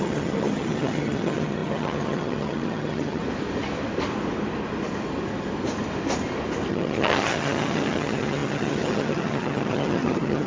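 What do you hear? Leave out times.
Covered grain hopper cars of a freight train rolling past: a steady rumble of steel wheels on rail with clacking over the joints.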